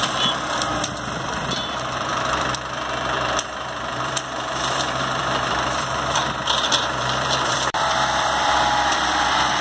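A farm tractor's diesel engine runs steadily at a low hum while it hauls a cart loaded with sugarcane. A few short, sharp knocks sound now and then.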